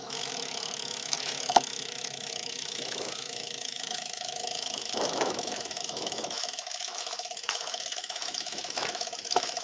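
Bicycle rear-hub freewheel clicking in a fast, steady buzz as the wheel turns without pedalling, with a few sharp clicks on top, the loudest about one and a half seconds in.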